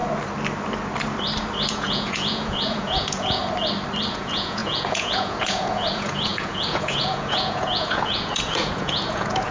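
A bird calls a quick run of short, high, rising chirps, about three a second for some six seconds, while a lower call repeats every couple of seconds. Over it come sharp clicks and crunches of chewing close to the microphone.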